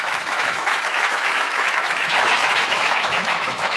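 An audience applauding, a steady clapping of many hands.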